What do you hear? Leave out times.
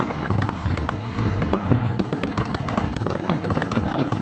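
Large aerial fireworks display: a continuous barrage of shell bursts, with many sharp bangs coming in quick, irregular succession over a dense rumble.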